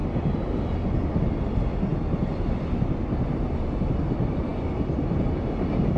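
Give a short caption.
Freight train passing.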